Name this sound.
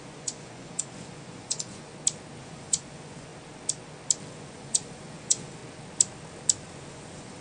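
hummingbird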